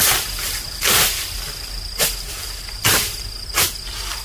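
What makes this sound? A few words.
strikes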